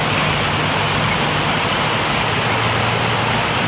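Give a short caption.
Steady rush of flowing river water.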